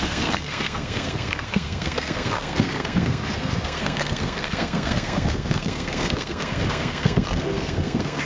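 Steady wind noise buffeting the microphone on a moving dog sled, over the continuous rush of the sled running across snow behind a team of huskies.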